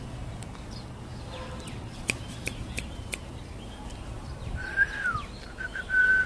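Rose-ringed parakeet giving two whistled calls, each a held note that drops in pitch at its end, about four and a half and five and a half seconds in.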